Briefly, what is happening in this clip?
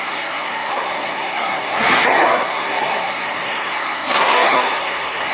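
A small-log sawmill line running, with steady machine noise.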